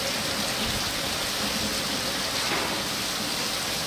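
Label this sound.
rain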